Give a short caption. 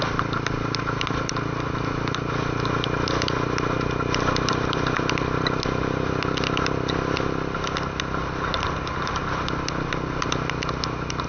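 Honda CB150 Invicta motorcycle's single-cylinder four-stroke engine running on the move.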